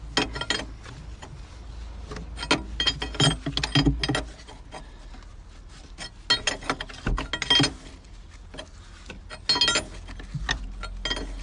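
Metal wrench clicking and clinking on hose union nuts as they are tightened, in four short bursts of clicks.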